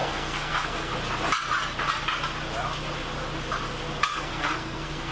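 Restaurant kitchen noise: light clatter and stirring of pots and utensils over a steady low hum, with scattered clicks.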